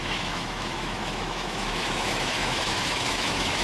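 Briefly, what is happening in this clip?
Mini Cooper S Countryman ALL4 driving slowly across wet grass and mud: a steady rushing hiss of tyres on wet ground with little engine sound. It swells as the car passes close.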